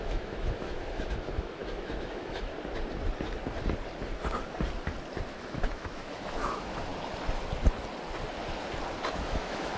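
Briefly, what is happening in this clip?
Fast-flowing river rushing over rocks, a steady wash of water noise.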